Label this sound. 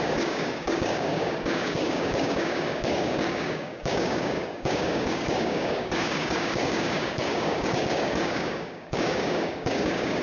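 fireworks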